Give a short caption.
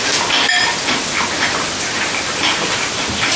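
Chopsticks tapping and scraping against a ceramic rice bowl during eating: faint, scattered clicks.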